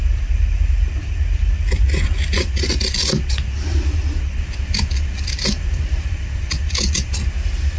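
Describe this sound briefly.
Scattered light clicks, scratches and rustles of small objects being handled, over a low steady hum.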